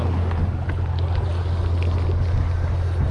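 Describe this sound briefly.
Wind buffeting the microphone with a steady low rumble, over waves washing against the jetty's rocks.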